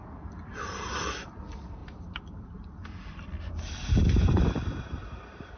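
A person exhaling a held hit from a vape pen. A short breathy hiss comes about half a second in, then a harder exhale about four seconds in that blows on the microphone with a low rumble and trails off as a hiss.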